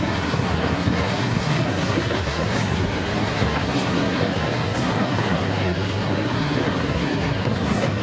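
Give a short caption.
Freight cars of a mixed freight train rolling past, their steel wheels clattering over the rail in a loud, steady rumble with a constant stream of clicks.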